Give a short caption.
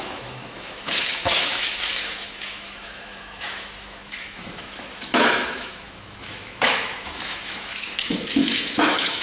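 Crinkling and crackling of trading-card booster-pack wrappers and cards being handled.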